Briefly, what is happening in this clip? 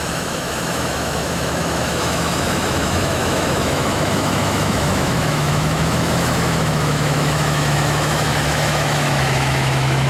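Several off-road 4x4s, among them a Toyota FJ Cruiser and a UAZ, drive one after another through deep mud. Their engines rev up and down under load, over the rush of tyres churning mud and water.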